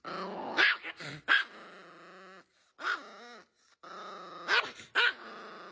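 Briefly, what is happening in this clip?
Small chihuahua-type dog growling and snarling, broken by sharp barks and yaps, in repeated angry bursts with short gaps between them.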